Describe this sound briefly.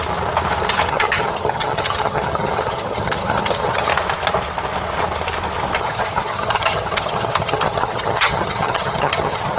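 Wood fire crackling, with irregular sharp pops and snaps over a steady low rushing hiss of the flames.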